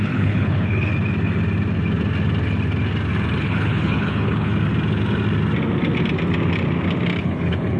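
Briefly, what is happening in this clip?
Tracked armored vehicles, M113 armored personnel carriers among them, driving in a column across the desert.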